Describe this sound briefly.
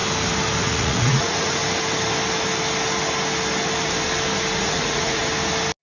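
Turbine of an HVLP paint sprayer running steadily, a rush of air with a constant mid-pitched hum as the gun sprays colour onto a concrete faux rock.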